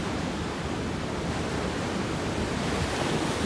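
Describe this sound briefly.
Pacific Ocean surf breaking and washing up the shore, a steady rushing noise that swells and eases with the waves.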